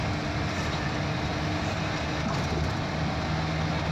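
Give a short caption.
A vehicle's engine running steadily while driving, heard from inside the cab over road noise.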